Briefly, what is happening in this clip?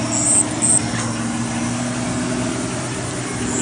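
Engine of a small tracked farm tractor running steadily at a constant pitch as it drives through a flooded rice paddy. Short high chirps come in pairs now and then.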